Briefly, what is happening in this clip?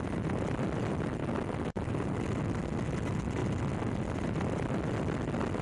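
Steady roar of an aircraft in flight heard from on board, engine noise mixed with wind rush.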